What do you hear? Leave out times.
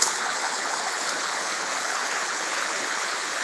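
Steady rush of water from a nearby waterfall and stream.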